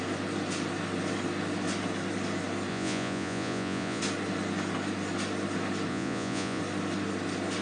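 Hotpoint front-loading washing machine on its wash cycle: a steady motor hum as the drum turns a towel in soapy water, with a few light splashes.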